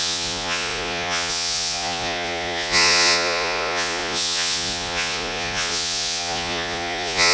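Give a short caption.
Egg-tray production machine running through its automatic cycle: a steady mechanical clatter of the chain-driven conveyor and rollers.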